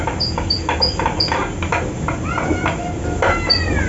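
A whiteboard being wiped clean by hand: a run of quick rubbing strokes across the board, with short high squeaks and a couple of falling squeals near the end.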